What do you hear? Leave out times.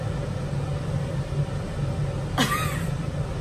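Steady low hum.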